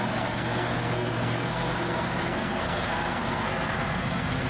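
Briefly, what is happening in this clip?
Heavy diesel truck engines working up a steep bend.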